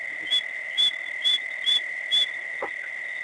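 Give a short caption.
Night chorus of frogs at a waterhole: a steady high-pitched ringing trill.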